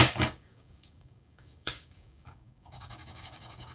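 Plastic markers clattering as one is picked up, then a sharp click about two seconds in. From about three seconds in a Crayola washable felt-tip marker scribbles a colour swatch on paper in quick, even back-and-forth strokes.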